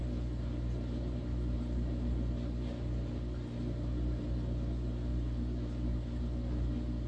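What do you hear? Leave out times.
A Maytag washing machine running: a steady motor hum with a deep low rumble.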